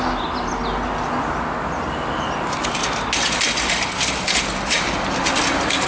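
Level crossing barrier booms rising with a low steady hum. About two and a half seconds in comes a run of sharp clunks and rattles as a car drives over the crossing.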